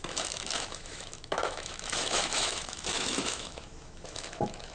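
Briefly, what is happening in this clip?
Thin clear plastic bag crinkling and rustling as it is pulled off a new nonstick frying pan, with small irregular crackles throughout.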